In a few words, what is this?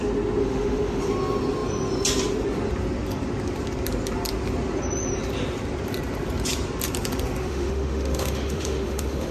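room tone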